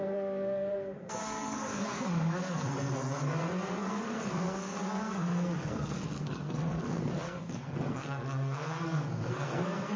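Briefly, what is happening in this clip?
Rally car engines at full throttle, the pitch climbing and dropping again and again through gear changes and lifts, heard from several cars one after another.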